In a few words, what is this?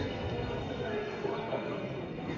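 buzzer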